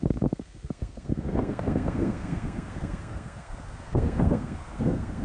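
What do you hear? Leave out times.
Low rumbling and irregular bumps on a handheld phone microphone carried along a hiking trail, the sound of handling and walking.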